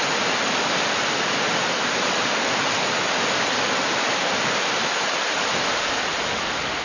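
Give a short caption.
White water rushing over rocks, a steady rushing noise.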